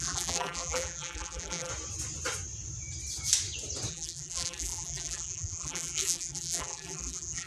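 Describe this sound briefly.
Labrador dog moving about on a tiled floor: faint scattered clicks and taps over a steady low hiss.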